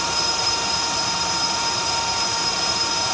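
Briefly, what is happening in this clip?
Dynamax 127 mm electric ducted fan, driven by a TP-5850 700kv motor, running flat out at about 28,000 rpm: a loud, steady rushing whine with several fixed tones. The pitch eases very slightly lower as the lipo pack's voltage sags and the fan slows.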